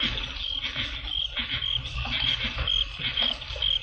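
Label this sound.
cricket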